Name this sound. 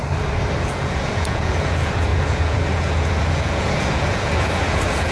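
vehicle engine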